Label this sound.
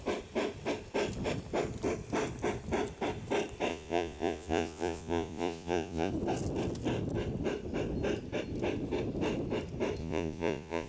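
model train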